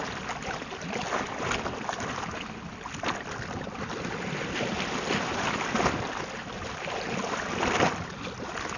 Hayravank, Arménie - Sevan lake
Sound of the Sevan lake, a beautiful blue and cold water lake, near the Hayravank monastery.
Hayravank, Armenia, September 2018